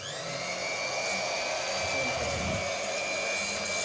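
Electric cloth cutting machine switched on: its motor spins up with a quickly rising whine, then runs at a steady high-pitched whine.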